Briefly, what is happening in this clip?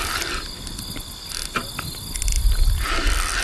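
Spinning reel being cranked in bursts while a hooked fish is played on a bent rod, with a few sharp clicks early on the reel. Crickets chirp steadily behind it.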